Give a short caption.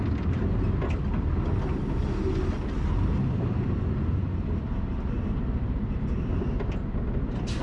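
Tractor-trailer pulling an empty flatbed trailer slowly: a steady diesel truck rumble with rattling from the rig, broken by a few short hissing bursts and clicks.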